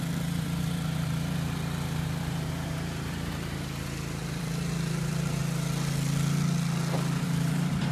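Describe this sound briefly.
Ramrod 750A mini skid loader's engine running steadily as the machine works.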